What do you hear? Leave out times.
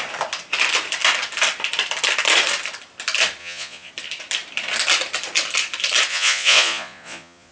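Toy packaging being handled and opened: a cardboard blind box and a foil wrapper crinkling and rustling in irregular crackles.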